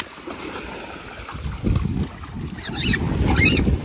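Wind buffeting the microphone over small waves lapping at the shore, the rumble growing louder about one and a half seconds in.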